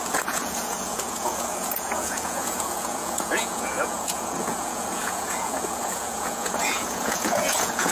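Body-camera audio of indistinct voices over a running vehicle engine, with scattered clicks and knocks; it grows louder and busier near the end.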